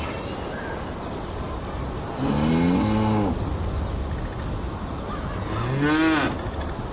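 Cows mooing twice: a call of about a second starting about two seconds in, and a shorter call that rises in pitch about five and a half seconds in, over a steady low background noise.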